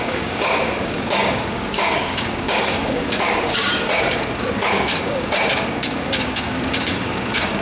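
Hammering on a construction site: sharp, ringing strikes at about one and a half a second, coming quicker and less evenly after about six seconds, over a steady low hum of site machinery.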